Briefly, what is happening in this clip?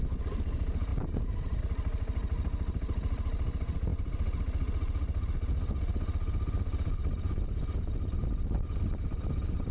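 Aprilia Pegaso's single-cylinder engine running steadily while the motorcycle rides along a gravel road.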